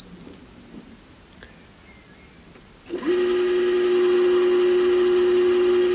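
Myford Super 7 metal lathe starting about two and a half seconds in and running with a steady hum and a faint high whine, taking a thread-cutting pass in aluminium bar with a carbide single-point threading tool. It cuts out briefly near the end and starts again.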